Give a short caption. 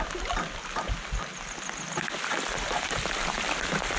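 Steady rain falling on the lake surface, with many sharp clicks of close drops scattered through it.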